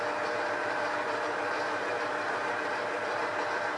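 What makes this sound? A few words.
metal lathe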